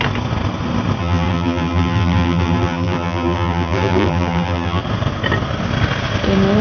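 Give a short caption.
Steady low rumble over the stove.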